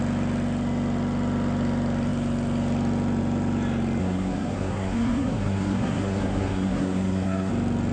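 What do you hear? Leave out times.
John Deere 317 garden tractor's Kohler twin-cylinder engine on a cold start.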